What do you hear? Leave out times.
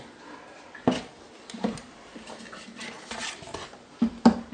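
Cardboard box and polystyrene packing being handled as a steam generator iron is lifted out: repeated rustling, scraping and short knocks.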